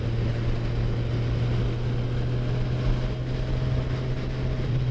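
Motorcycle engine running at a steady cruising speed, a constant low drone under a rush of wind on the microphone.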